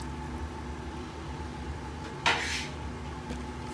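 A metal spoon scrapes against a pot of mashed potatoes once, briefly, about two and a half seconds in, and clicks against it near the end, over a steady low hum.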